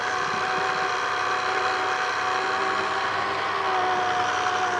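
Electric pasta machine's motor running with a steady hum as a folded sheet of dough passes through its steel rollers on the wide setting, working the dough smooth.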